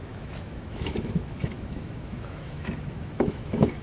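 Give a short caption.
Light handling noises.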